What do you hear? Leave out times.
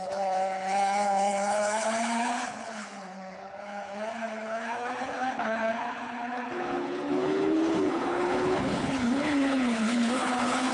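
Rally car engines driven hard on a tarmac stage. One car accelerates up through the gears.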